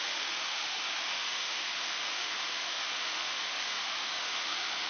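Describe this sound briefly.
Wide double-belt sander running with a steady, even machine noise from its motors, sanding belts and feed conveyor.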